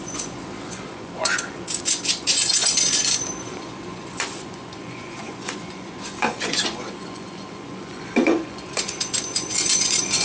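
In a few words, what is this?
wing nut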